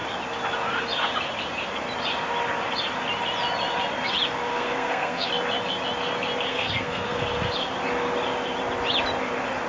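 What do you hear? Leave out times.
Several birds chirping and trilling, many short calls overlapping, over a steady outdoor hiss.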